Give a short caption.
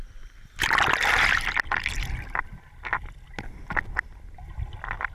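Water sloshing and gurgling around a camera dipped under the surface, heard muffled through the waterproof housing.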